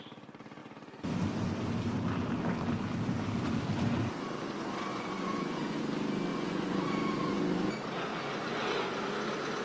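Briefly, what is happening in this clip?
A vehicle engine running steadily.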